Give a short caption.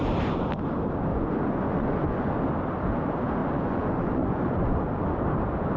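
Rushing whitewater of a steep creek, a loud steady noise of rapids mixed with wind buffeting the microphone.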